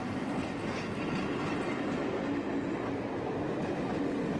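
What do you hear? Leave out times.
Pullman passenger coaches rolling past at close range: a steady rumble of wheels on rail, with a continual clickety-clack of wheels over rail joints.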